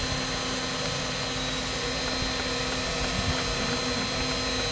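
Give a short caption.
Radio-controlled scale Tatra 813 8x8 model truck's electric drive motor and gearbox whining steadily as it crawls up a steep rocky slope.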